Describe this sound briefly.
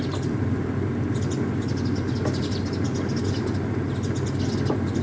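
Bitter gourd being stir-fried in a stainless steel wok, stirred with a wooden spatula: on and off bouts of light scraping and crackle. Under it runs a steady low hum.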